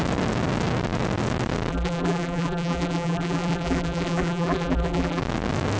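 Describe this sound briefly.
An O.S. .46 two-stroke glow engine running in an RC model plane as it taxis, heard close up from a camera mounted on the plane. A steady hiss lies over the engine note, and the engine's pitch wavers up and down.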